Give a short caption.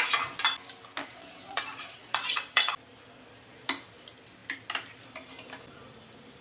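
Steel ladle clinking and scraping against a stainless steel pressure cooker as a thick curry is stirred.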